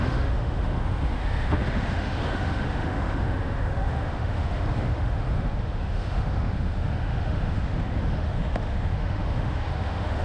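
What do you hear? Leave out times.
Steady low rumble of road and engine noise from a vehicle driving slowly along a dirt street, with passing traffic and street noise around it.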